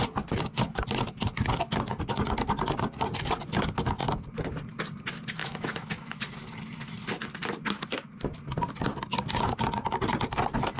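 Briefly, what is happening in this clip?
Metal spoon stirring a chopped chili, garlic and fish-sauce mixture in a clear plastic bowl: rapid clicking and scraping of the spoon against the bowl.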